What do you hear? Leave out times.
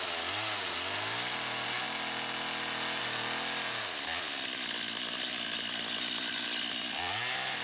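Gas chainsaw running and cutting logs. Its engine note wavers and glides between cuts.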